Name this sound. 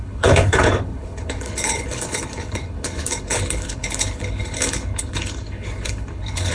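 chocolate chips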